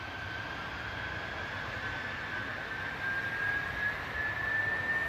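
Airbus Beluga's jet engines running: a steady rush over a low rumble, with a whine that climbs slowly in pitch.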